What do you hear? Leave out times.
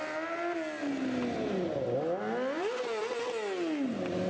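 Sport motorcycle engine revving under a stunt rider, its pitch climbing and falling again and again.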